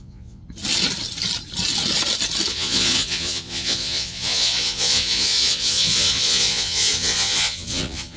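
A fast-food bag and wrappers rustling and crinkling as a hand rummages through them to find a burger. The sound starts about half a second in and thins out near the end.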